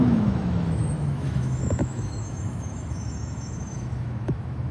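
Recycling truck engine dropping from a raised rev to a low idle over the first second or so, holding there, then revving up again near the end, with faint high squeaks in the middle.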